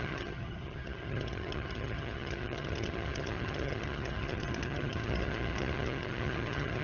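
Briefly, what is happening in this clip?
Steady wind buffeting and tyre-on-asphalt road noise during a fast bicycle descent, heard on a bike-mounted camera's microphone.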